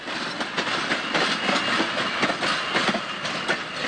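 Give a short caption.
Antique balloon-stack steam locomotive running past, its wheels clicking over the rail joints.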